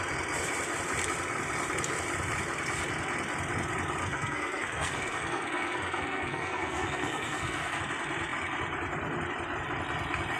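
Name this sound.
boat engine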